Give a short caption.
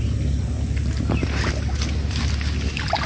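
Outdoor ambience: a steady low rumble of wind on the microphone, with scattered short bird chirps and a few soft ticks.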